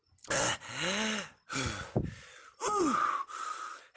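Screaming rubber chickens being squeezed, giving three drawn-out squawks that rise and fall in pitch, each with a breathy, wheezing hiss of air.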